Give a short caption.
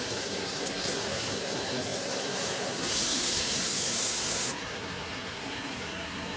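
CNC vertical turning lathe cutting a large forged ring, with a steady machine drone and coolant spray hiss.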